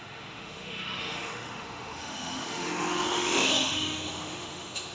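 A motor vehicle passing: its engine and tyre noise swells to a peak about three and a half seconds in, then fades.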